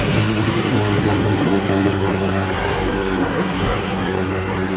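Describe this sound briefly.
Engine of a road vehicle in passing street traffic.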